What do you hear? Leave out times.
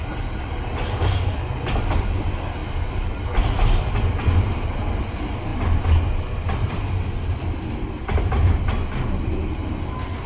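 Container freight train's wagons rolling past: a steady low rumble of wheels on rail, with repeated sharp clicks and clacks as the wheelsets pass over rail joints.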